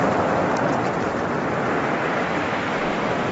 Soundscapes > Nature
Closer Ocean Waves on Pebbly Beach - Iceland (loop)
Recorded at Djupalonssandur Beach in Iceland with my Tascam X6. Very light EQ applied. Loops seamlessly. In the same alcove as the previous recording, but for this one I got right up next to the water to better capture the frothy sound of the water receding over the black pebbles. Had more wind to deal with and chop out in processing but overall I think this sounds a little nicer.
snaefellsnes, shore, breaking-waves, loop, seashore, Portacapture, wave, relaxing, rocky, ambience, X6, crashing, ambient, beach, seaside, pebbly, frothy, pebble, field-recording, coast, windy, nature, Tascam, sea, ocean, iceland, water, waves, surf, Djupalonssandur